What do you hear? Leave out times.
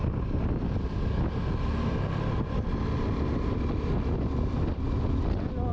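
Heavy wind buffeting the microphone over a steadily running vehicle engine.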